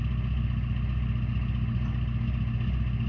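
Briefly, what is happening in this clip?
Ford E-350's 7.3 L Power Stroke V8 turbodiesel.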